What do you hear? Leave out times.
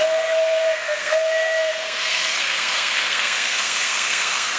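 Steam locomotive 35028 Clan Line, a rebuilt Merchant Navy class Pacific, standing and blowing off steam with a loud, steady hiss.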